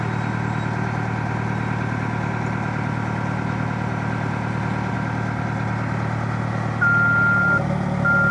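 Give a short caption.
Case 580M backhoe loader's diesel engine running steadily.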